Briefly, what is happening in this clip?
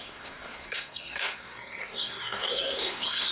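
Vintage Setra .22 pump-up pneumatic air rifle being pumped up.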